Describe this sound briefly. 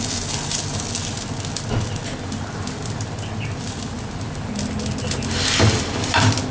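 Butter sizzling in a nonstick frying pan under a grilled cheese sandwich.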